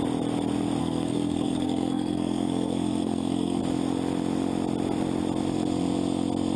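Motorcycle engine running steadily at road speed, heard from the moving bike itself, with a constant rush of noise over the engine's hum.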